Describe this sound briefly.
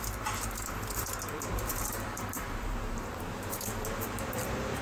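Light scattered clicks and scratches from fingers handling and pressing on a phone's bare circuit board, over a steady low background rumble.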